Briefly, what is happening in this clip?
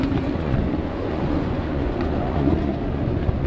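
Wind buffeting the microphone and waves rushing and splashing along the hull of a small sailing yacht driving through a rough, breaking sea.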